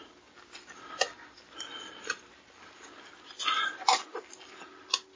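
Disposable gloves being pulled onto the hands: faint rubbery rustling and about four sharp snaps as the glove is stretched over the fingers and wrist.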